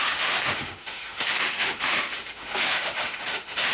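Brown kraft wrapping paper being torn and crumpled off a gift by hand, in four or five quick rustling bursts.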